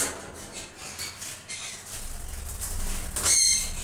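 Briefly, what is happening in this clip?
Sun conures making several loud, short screeches, about four standing out, while their wings flap as birds shuffle and take off.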